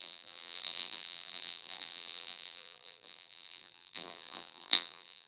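A thin clear plastic bag crinkling and rustling as it is pulled off a printer, then a single sharp knock near the end.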